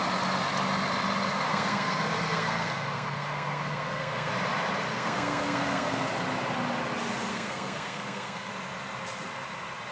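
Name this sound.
coach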